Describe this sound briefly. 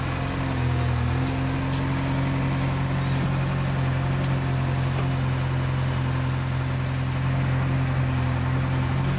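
JCB 3DX backhoe loader's diesel engine running steadily, heard from inside the cab, its speed dipping briefly a few times.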